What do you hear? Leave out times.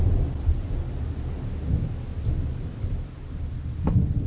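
Thunderstorm: low rolling thunder rumbles swelling and fading over steady rain.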